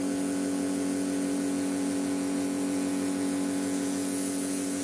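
Built-in air compressor of a Parkside Performance PPSK 40 A2 plasma cutter running steadily with a fast rhythmic pulse, blowing air hissing out through the torch, over the steady hum of the machine's cooling fan.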